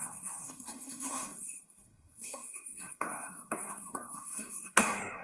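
Chalk scratching and tapping on a blackboard as words are written, in short strokes with pauses between them.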